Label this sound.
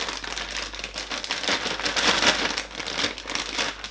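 plastic bag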